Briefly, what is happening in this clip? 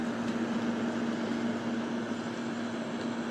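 Late-1960s Sears Coldspot 18,600 BTU window air conditioner running, heard at its outdoor side: a steady, loud hum over the even noise of its fan, which has a new Fasco motor.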